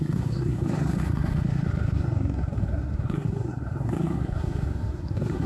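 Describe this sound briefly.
Small motorcycle engine revving up and down repeatedly while the bike is ridden in wheelies; the pitch climbs and falls several times.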